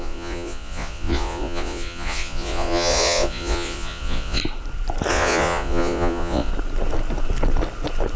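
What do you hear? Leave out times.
Close-miked eating: wet chewing and lip-smacking of handfuls of rice and fish curry.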